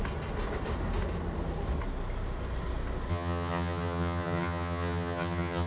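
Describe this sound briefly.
Semi truck's diesel engine running steadily at low speed, heard from inside the cab as a deep rumble.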